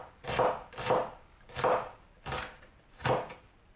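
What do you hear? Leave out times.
Kitchen knife chopping a red onion on a wooden cutting board: sharp knife strikes on the board in runs of quick strokes, with short pauses between runs.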